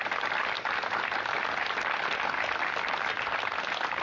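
Audience applauding: many hands clapping together in a steady dense crackle.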